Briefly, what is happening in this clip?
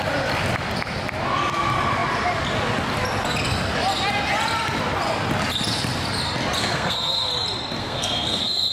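Basketball game sound in a large gym: a ball dribbling on a hardwood court under the indistinct voices of players and spectators, with brief high squeaks now and then.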